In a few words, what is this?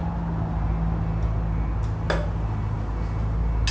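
hum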